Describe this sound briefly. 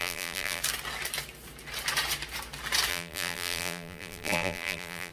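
Parchment paper crinkling and rustling with irregular soft clicks as hands press and flatten cookie dough beneath it.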